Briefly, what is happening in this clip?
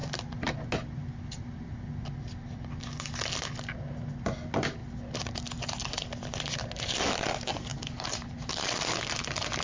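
Foil wrapper of a baseball card pack crinkling and tearing as it is opened by hand, with the cards inside handled, in many short crackles.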